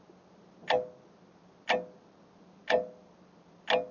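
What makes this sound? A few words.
ticking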